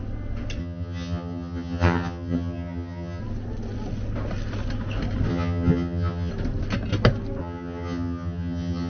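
A few sharp clicks and knocks, several seconds apart, from the lids of a buffet rice cooker being handled, over a steady low hum.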